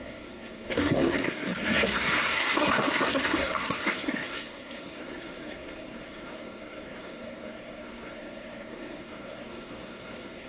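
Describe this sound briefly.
Kohler Embrook toilet flushing.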